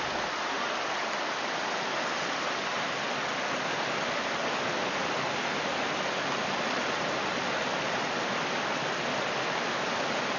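Shallow creek water rushing and splashing over rocks, a steady rush.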